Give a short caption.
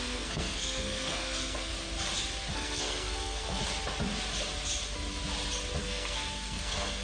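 Pasta and cabbage sizzling in a pot while a wooden spoon stirs them, scraping through the pot in repeated strokes.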